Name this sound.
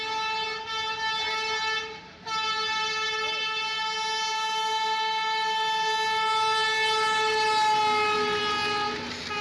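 train horn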